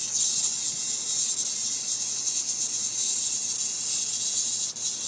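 A cicada giving its distress buzz, a continuous raspy high-pitched buzz of a disturbed insect being batted at by a kitten, with a short break shortly before it cuts off suddenly at the end.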